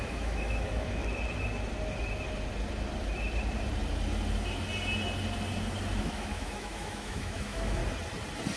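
Low, steady rumble of city road traffic and vehicle engines, easing off about six and a half seconds in.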